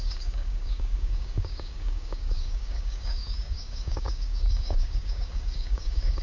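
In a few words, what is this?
chirping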